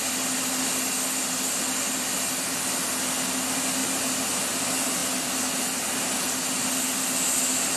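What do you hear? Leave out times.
Steady hiss of compressed air leaking from the locomotive's UL valve, over a steady hum from the stationary locomotive. The leak has cut off the train's tractive effort.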